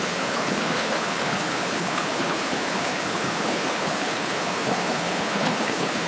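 Creek water rushing steadily down a granite chute into a pool.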